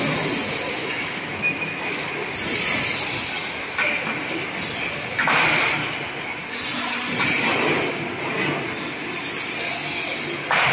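Double-pot mixer for abrasive cutting-disc raw materials running, with a steady rushing noise. Several times it gives a high squeal that slides down in pitch. Louder surges of noise come about halfway through and again near the end.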